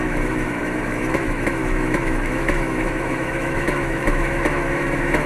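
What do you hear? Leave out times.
Enduro dirt bike engine running under way on a rocky trail, rising and falling with the throttle.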